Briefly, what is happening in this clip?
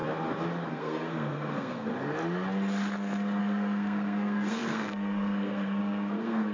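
1993 Sea-Doo XP personal watercraft's two-stroke engine running hard at high, steady revs, its pitch wavering slightly as the hull rides the water.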